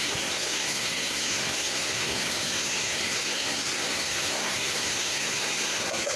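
Vegetables and chicken sizzling steadily in an electric wok, an even hiss, with one brief faint sound about five and a half seconds in.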